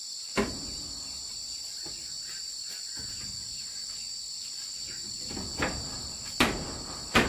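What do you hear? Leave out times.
Wooden wall planks being handled and knocked into a frame: scattered wooden knocks and bumps.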